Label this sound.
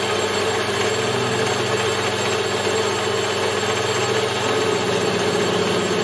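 lathe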